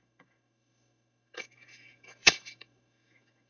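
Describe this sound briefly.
Microphone handling noise as the recording sound is adjusted.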